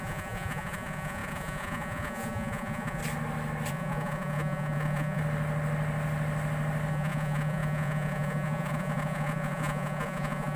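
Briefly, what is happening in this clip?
Ship's engine running with a steady low hum.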